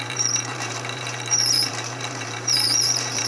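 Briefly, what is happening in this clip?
Metal lathe running with a twist drill boring into a spinning carburetor cap off an antique Maytag engine, over a steady motor hum.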